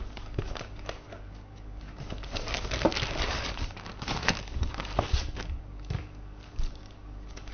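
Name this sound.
plastic bag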